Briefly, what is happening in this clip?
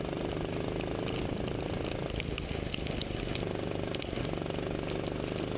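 Go-kart's small petrol engine running hard on track, its note rising and falling with the throttle through the corners, under steady rushing wind noise on the onboard camera.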